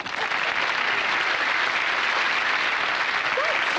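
Sitcom studio audience applauding, swelling up within the first half second and then holding steady.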